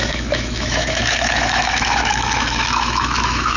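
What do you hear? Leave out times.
Water poured from a plastic bottle into a glass jar full of ice, splashing and trickling, its pitch rising steadily as the jar fills.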